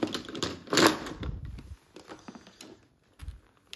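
Golf irons being handled and moved on a wooden floor: scattered clicks, knocks and rustling, loudest about a second in, with a few dull thuds later.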